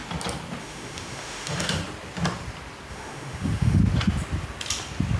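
Hand ratchet turning the forcing screw of a strut coil spring compressor to compress the spring, giving scattered sharp clicks with a few low knocks of the tool against the spring and strut.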